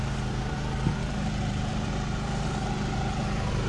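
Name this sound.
engine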